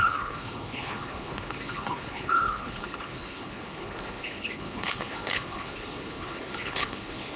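Mrigal carp being scraped against a boti blade: a few short, sharp scraping strokes, the loudest two about five seconds in and another near seven seconds. A couple of short bird chirps come in the first three seconds over a steady high insect drone.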